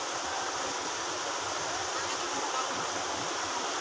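Rocky mountain stream rushing over boulders through rapids and a small cascade: a steady, even rush of water.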